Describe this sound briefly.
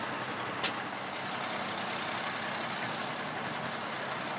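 A fire engine's diesel engine idling steadily.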